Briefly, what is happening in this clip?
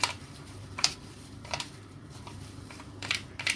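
A metal spoon scraping and knocking against a stainless steel bowl while stirring and scooping thick ground shrimp paste, in irregular clicks and scrapes.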